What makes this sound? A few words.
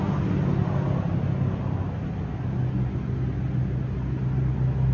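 vehicle engine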